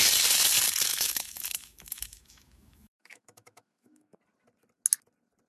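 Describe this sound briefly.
Slime and a squishy toy being squeezed and kneaded by hand: crackling, popping clicks.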